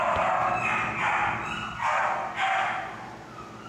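A dog barking, four loud barks about half a second to a second apart.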